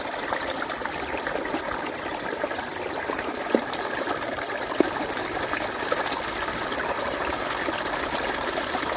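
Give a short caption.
Water trickling and running steadily.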